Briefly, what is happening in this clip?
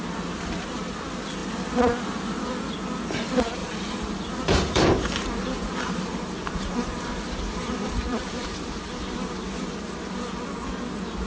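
A honeybee colony, Carpathian honeybees, buzzing steadily around an opened hive.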